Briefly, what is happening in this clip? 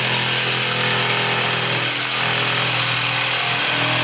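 Electric jigsaw with a wood-cutting blade sawing through carbon fibre sheet, a steady loud rasping cut.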